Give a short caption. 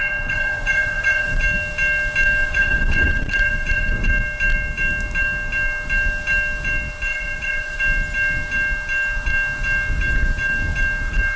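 Heritage diesel locomotive running with a loud, low rumble.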